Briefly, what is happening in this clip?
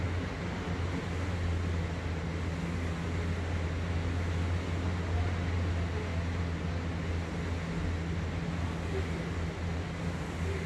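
Concept2 SkiErg's air-resistance fan flywheel spinning under continuous pulling, a steady whir and rush of air with a low hum.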